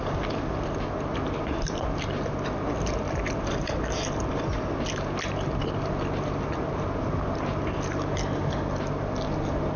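Close-miked chewing and mouth sounds of someone eating rice and curry by hand: soft wet smacks and scattered clicks over a steady low hum.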